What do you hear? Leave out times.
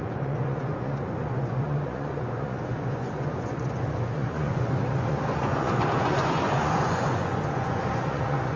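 Diesel passenger locomotive running with a steady low drone.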